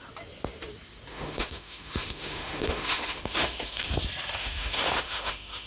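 Thin flatbread being torn and handled: scattered small clicks and short papery rustles, the longest about five seconds in.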